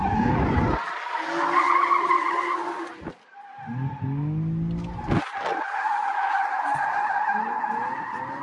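Infiniti G35 with its VQ V6 drifting, heard from inside the cabin: the tyres squeal in a steady high screech while the engine revs rise and fall beneath it. The sound breaks off abruptly a few times where clips are cut together.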